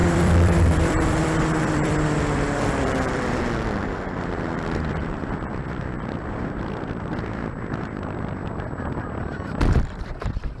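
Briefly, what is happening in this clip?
The electric motor and propeller of an E-flite Corsair RC plane hum as the throttle is cut for landing.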